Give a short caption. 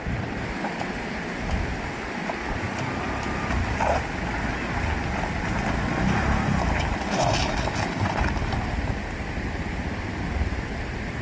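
Engine of a three-wheeled mototaxi running as it drives up a dirt road, over a steady rushing background.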